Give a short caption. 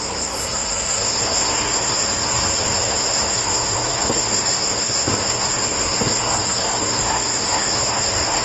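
A steady, dense insect chorus, with a high, finely pulsing shrill that holds through.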